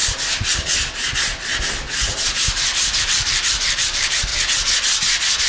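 80-grit sandpaper on a hand sanding block, scraping lightly over cured primer on a car fender. Quick, even back-and-forth strokes of about five a second make a steady, scratchy rasp as the primer is blocked flat and the guide coat is cut away.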